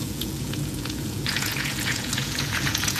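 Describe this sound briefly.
Breaded chicken drumsticks sizzling in hot oil in a frying pan, with a few sharp clicks as pieces are set in the pan.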